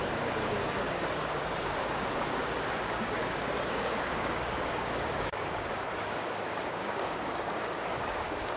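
Shallow river rushing steadily over pebbles and stones, with a brief dropout just over halfway through.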